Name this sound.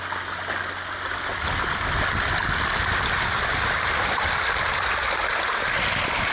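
water stream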